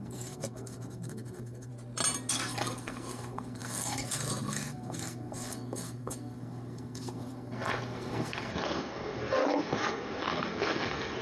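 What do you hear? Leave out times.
Sporadic light clinks, taps and scrapes of a steel straightedge and marker against a brick lying on an anvil as lines are drawn, over a faint steady hum.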